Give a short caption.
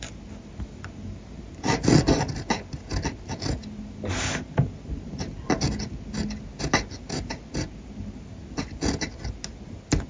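Graf von Faber-Castell Classic fountain pen nib scratching across paper as it writes cursive, in short bursts of strokes separated by pauses.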